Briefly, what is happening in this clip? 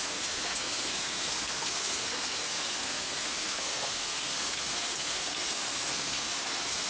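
Heavy rain falling steadily: a dense, even hiss of drops with fine scattered ticks.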